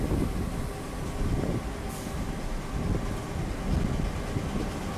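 Vintage E626 electric locomotive hauling old passenger coaches slowly along a station platform, with a steady low rumble of wheels and motors. A short hiss of air comes about two seconds in.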